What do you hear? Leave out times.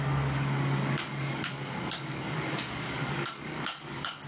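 Hand hammer striking red-hot steel from a motorcycle brake disc on a small steel post anvil.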